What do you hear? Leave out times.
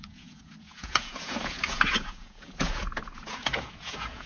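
Handling noise of a Schroth 4-point racing harness strap being fed through the slot of a fabric bucket seat: irregular rustling of nylon webbing against the seat, broken by scattered clicks and knocks.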